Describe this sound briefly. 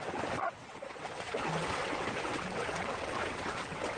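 Several dogs scuffling over a stick in shallow river water: splashing, with short dog vocal sounds now and then.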